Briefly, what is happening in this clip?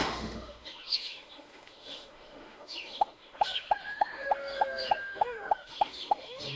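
Chickens clucking and small birds chirping as a farmyard ambience.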